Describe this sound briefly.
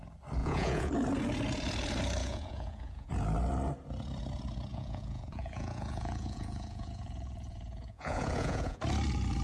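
Tiger roaring loudly in long, drawn-out stretches broken by short pauses.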